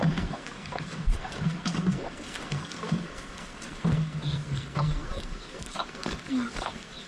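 Outdoor farmyard sounds: chickens chirping, with a run of short high chirps near the middle, over scattered footsteps and scuffs on dry dirt and brief low voice sounds.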